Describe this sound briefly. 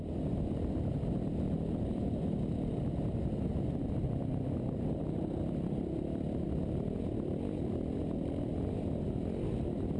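Dirt bike engine running at speed across sand, with heavy wind rush on a helmet-mounted microphone.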